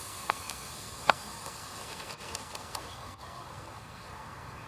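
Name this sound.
RC helicopter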